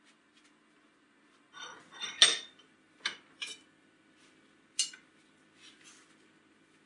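Steel strip clinking and clanking against the steel rollers of a hand-cranked ring roller as it is bent and handled: a handful of sharp metallic knocks, the loudest about two seconds in, over a faint steady hum.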